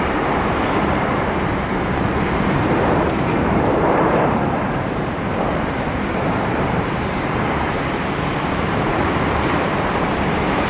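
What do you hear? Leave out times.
Jet engines of a Boeing 767 taxiing at idle.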